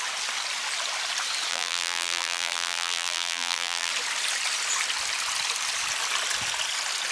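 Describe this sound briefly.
Small rocky stream trickling and splashing over stones, a steady rushing of water.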